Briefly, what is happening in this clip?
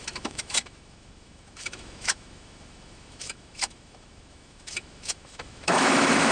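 Table saw cutting quarter-inch MDF.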